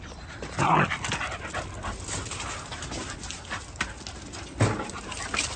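Dogs playing, with a loud bark about a second in and a shorter, sharper one near five seconds.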